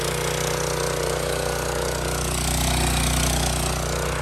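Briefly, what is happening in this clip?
Predator pressure washer's small single-cylinder Honda-clone engine running steadily on its newly fitted replacement carburetor.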